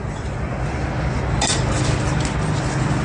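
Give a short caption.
Light metal-on-metal clinks as a mechanics wire and bladder fitting are worked at the neck of a steel hydraulic accumulator bottle.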